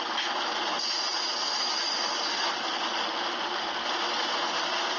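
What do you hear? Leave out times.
Optare Solo bus engine running with a steady harsh, rasping noise, heard from inside the passenger saloon: the sign of a noisy engine fault.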